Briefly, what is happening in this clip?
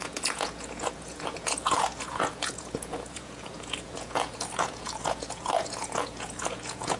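Crunching and chewing of a crispy fried chicken drumstick coated in cheese seasoning powder, with irregular crackles as the crust breaks between the teeth.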